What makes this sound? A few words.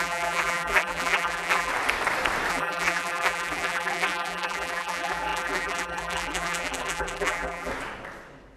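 applause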